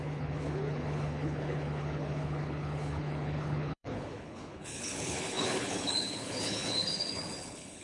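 A steady low hum with a regular beat, cut off abruptly about three and a half seconds in. Then a freight train of tank-container wagons rolls past the platform, its wheels giving short high squeals.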